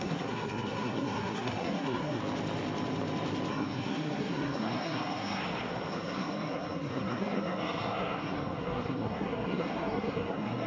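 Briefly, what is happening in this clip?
Turbine helicopters running overhead: steady rotor and engine noise with a thin high whine.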